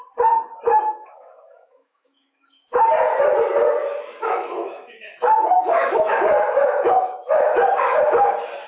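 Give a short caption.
Shelter dogs barking repeatedly.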